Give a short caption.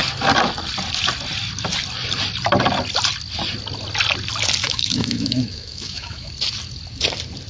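Light water sloshing with scattered small knocks and clicks, as of people moving about in a small boat, over a faint steady high-pitched whine.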